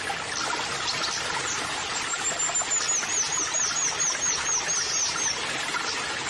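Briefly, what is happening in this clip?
Waterfall pouring steadily into a rock pool.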